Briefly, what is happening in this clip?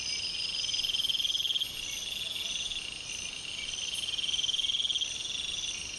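Night insect chorus of crickets: a steady high-pitched trill.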